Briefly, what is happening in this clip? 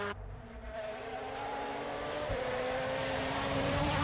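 Rally car engine driven hard, its note climbing and falling back several times as it changes gear.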